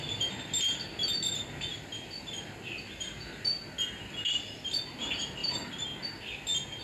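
Pottery wind chimes tinkling irregularly as they swing, with scattered light clinks and short, high ringing notes, some bunched close together.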